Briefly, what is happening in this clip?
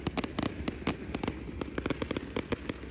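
Fireworks display.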